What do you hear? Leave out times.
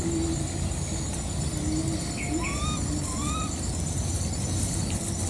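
Outdoor ambience: a steady high insect trill over a low rumble.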